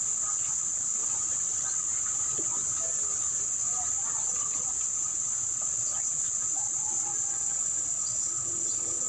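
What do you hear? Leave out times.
Continuous high-pitched shrill insect chorus holding steady, with a fainter lower steady tone beneath and faint scattered short chirps and ticks.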